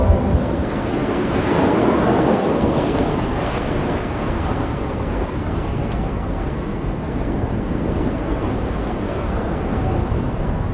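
Heavy ocean surf breaking: the rush of water swells about one and a half seconds in, then settles into a steady wash that softens near the end.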